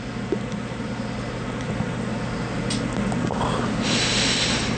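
A man puffing quietly on a corncob pipe, with a few faint clicks of lips on the stem, then a soft exhale of smoke about four seconds in, over a steady low hum in the room.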